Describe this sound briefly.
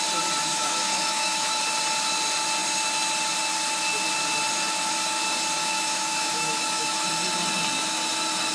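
Protective-film roll cutting machine running, its circular blade cutting through a spinning roll of plastic film: a steady machine whine of several held tones over a hiss.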